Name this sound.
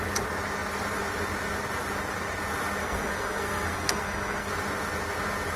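electric actuator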